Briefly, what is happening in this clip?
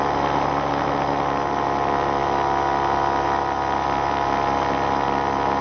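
Paramotor engine and propeller running steadily in flight.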